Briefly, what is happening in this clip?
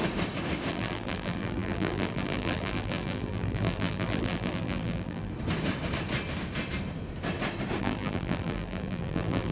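Freight train cars, mostly covered hoppers, rolling past: a steady noise of steel wheels on rail with repeated clacks as the wheels cross rail joints.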